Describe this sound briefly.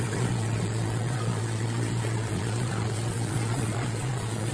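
Aquarium pump and filter running: a steady low hum with a soft hiss over it.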